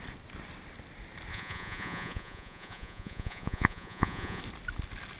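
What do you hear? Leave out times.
Water lapping and gurgling around a small inflatable rowing boat.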